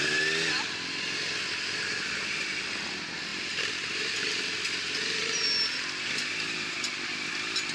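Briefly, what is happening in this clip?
Motorcycle engine running and revving, its pitch rising and falling.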